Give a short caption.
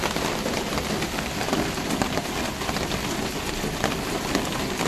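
Steady, even hiss like falling rain, with a few short sharp clicks and crackles over it.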